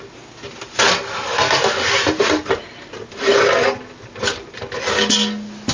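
The metal wraparound cover of an Agilent E3646A bench power supply scraping and rubbing as it is slid off the chassis, with several knocks and clicks along the way and a short low squeak near the end.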